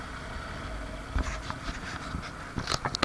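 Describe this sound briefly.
Suzuki Gixxer's single-cylinder engine running steadily while riding at moderate road speed, with road noise.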